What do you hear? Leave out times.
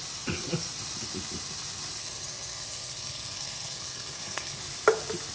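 Meat sizzling on a ridged grill pan on a stovetop, a steady hiss. A few short knocks come through it.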